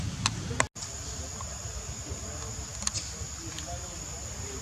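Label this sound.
insects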